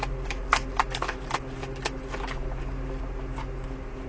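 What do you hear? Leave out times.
A tarot deck being shuffled in the hands.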